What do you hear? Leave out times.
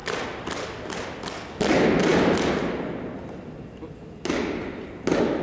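A drill team stomping and clapping in unison on a hardwood gym floor, each beat a sharp echoing hit. A few spaced beats come first.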